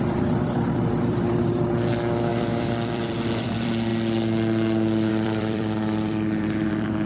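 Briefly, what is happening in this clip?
Light-aircraft piston engines and propellers running close by, a steady engine drone throughout.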